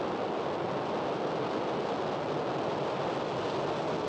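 Delta 3914 rocket climbing under full thrust, its first-stage RS-27 main engine and six solid strap-on boosters burning. The exhaust noise is a loud, steady rumble that holds level throughout.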